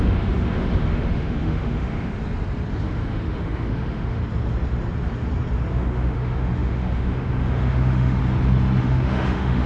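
Road traffic noise: a steady low rumble of passing vehicles, with an engine's drone growing stronger in the second half.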